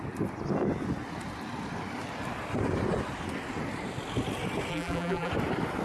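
Road traffic in a town street, with wind buffeting the microphone in irregular low gusts.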